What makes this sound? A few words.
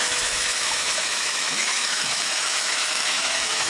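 welder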